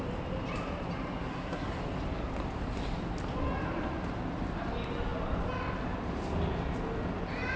Ambient soundscape from underneath the 'Hielanman's Umbrella' on Monday 2nd May 2021 including traffic noise, footsteps/other sounds from pedestrians, and transport oriented public address notices from Glasgow Central train station. Recorded in stereo using a Tascam DR-40x.